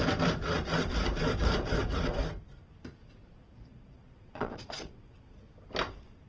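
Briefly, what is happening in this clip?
Hand saw cutting through a small PVC pipe clamped in a vise.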